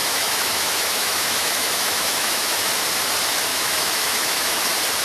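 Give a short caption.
Waterfall pouring onto rock: a steady, bright rush of falling water with little low rumble and no change in level.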